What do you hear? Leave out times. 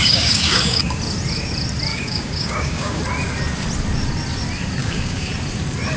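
Outdoor ambience of birds chirping over a steady high-pitched insect drone and a low wind rumble.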